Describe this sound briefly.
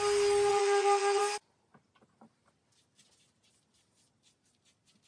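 Ryobi electric detail sander running steadily with a hum against a pine board, sanding between polyurethane coats with 220-grit paper.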